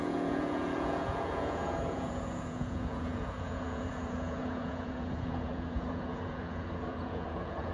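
A Metro-North F40PH-3C diesel locomotive and its Comet coaches pulling away. The engine drone and the rail rumble are strongest for the first couple of seconds, then settle into a steadier, slightly quieter hum as the train recedes.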